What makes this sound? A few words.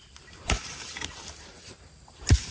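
chopping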